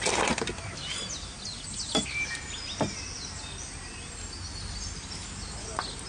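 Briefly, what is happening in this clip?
Short knocks and scrapes of metal baking trays being handled at a clay oven, with birds chirping now and then in the background.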